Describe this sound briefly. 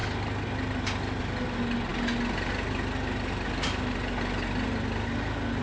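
Tractor engine running steadily while potassium chloride granules pour from a big bag into a spreader hopper.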